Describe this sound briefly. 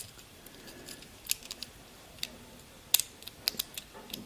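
Small plastic clicks and taps of fingers handling a NECA RoboCop action figure, working the tiny button on its leg that springs the thigh holster open.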